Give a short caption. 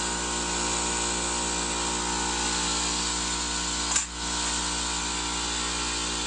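Pneumatic nibbler running steadily as it cuts through 22-gauge sheet steel: a buzzing machine chatter with a hiss of air.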